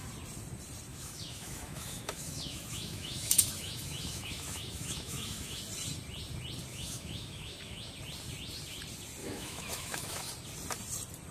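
A bird calling a fast run of short, falling notes, about three a second, for some six seconds, over a faint outdoor hush. One sharp snap sounds about three and a half seconds in.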